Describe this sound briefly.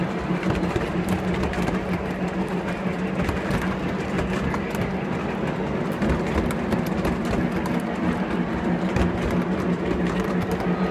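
Model train of Pennsylvania Railroad passenger cars rolling past on layout track. Its wheels make a rapid clicking over the rail with a steady hum, fading as the last cars go by.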